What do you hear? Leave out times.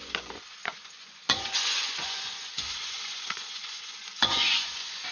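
Chicken wings frying in hot oil in a steel wok, sizzling, while a metal spatula scrapes and clinks against the wok as the pieces are scooped out.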